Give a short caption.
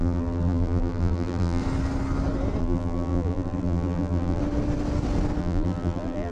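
Sport motorcycle engine held at high revs at speed, with a steady rush of wind noise.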